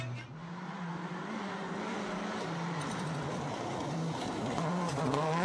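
Mitsubishi Lancer WRC05 rally car at full speed on a gravel stage, its turbocharged four-cylinder engine note rising and falling through the gears over a hiss of tyres and gravel. It grows louder and higher near the end as the car comes close.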